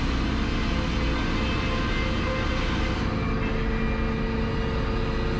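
Circular sawmill blade cutting through a log on the carriage, taking off a slab, over the steady hum of the mill's power unit. The high cutting noise drops away about three seconds in, while the hum runs on.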